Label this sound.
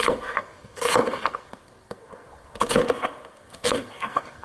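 knife chopping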